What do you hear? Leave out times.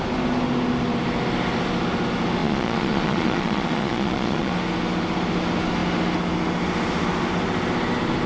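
Fiat 418 AC city bus heard from inside the passenger cabin: the diesel engine running under way, its note shifting up and down as the manual gearbox is worked.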